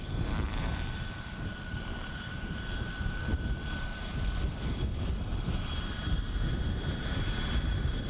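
Large-scale radio-controlled Bell 206 JetRanger model helicopter coming down and setting onto the runway. Its drive gives a steady high whine over heavy wind rumble on the microphone.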